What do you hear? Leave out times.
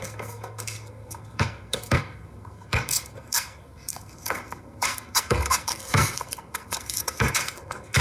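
Basketball dribbled on a concrete driveway.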